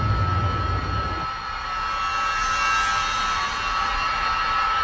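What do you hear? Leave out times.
A car driving.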